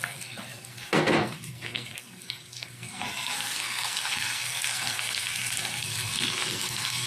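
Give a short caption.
Food sizzling in hot oil in a wok.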